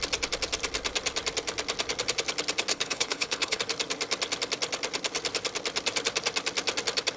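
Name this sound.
mechanism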